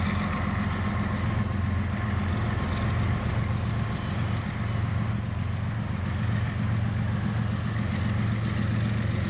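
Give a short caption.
GE diesel locomotives leading a freight train, running under power as they approach: a steady, loud low engine drone.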